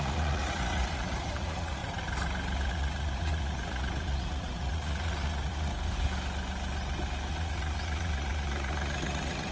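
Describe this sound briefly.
Mahindra Bolero Neo's three-cylinder diesel engine running steadily at low revs as the SUV crawls over rough dirt, with a few short sharp knocks.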